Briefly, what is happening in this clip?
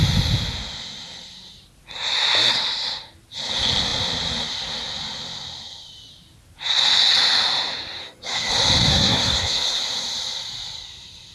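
A man snoring heavily in his sleep: a series of long, noisy, hissing breaths with pauses between them, some with a low throaty rattle.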